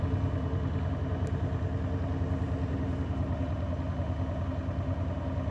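Grundig front-loading washing machine on a short intermediate spin with an unbalanced load of towels: the drum spins with a steady low rumble that throbs fast and evenly as the off-balance drum makes the machine wobble.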